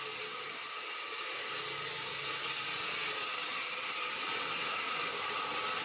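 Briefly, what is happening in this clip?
Electric fan running indoors.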